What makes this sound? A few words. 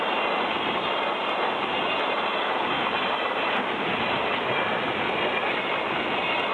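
freight train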